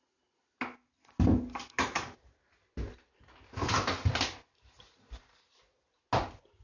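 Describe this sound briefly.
A bucket and a flat steel trowel scraping and knocking while wet self-leveling underlayment is worked across a floor, in a string of loud scrapes.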